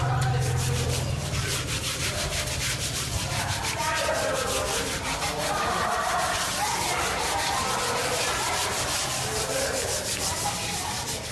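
Knives scraping over the wet hide of a wild boar carcass in quick, repeated strokes.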